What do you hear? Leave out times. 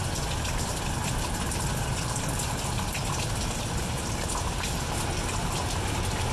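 Steady light rain falling, an even hiss with small drops ticking close by, over a low steady rumble.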